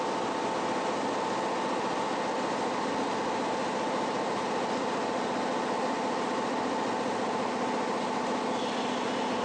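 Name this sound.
electric train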